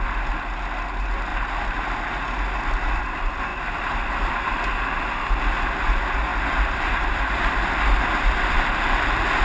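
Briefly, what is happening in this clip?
Two-stroke engine of a 2001 KTM 200EXC dirt bike running under way, with wind rumbling on the onboard camera microphone.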